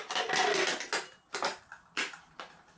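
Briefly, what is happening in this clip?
Handling noise from a Mauser C96 pistol and its holster: irregular clicks, knocks and scrapes as parts are taken out, put in and fitted.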